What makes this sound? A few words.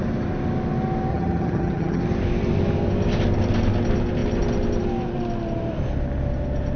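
bus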